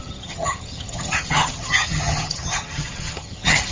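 Pug breathing and panting with its mouth open, with one short, louder burst of sound near the end.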